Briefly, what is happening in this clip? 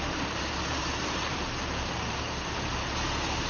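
Utility bucket truck's engine running steadily.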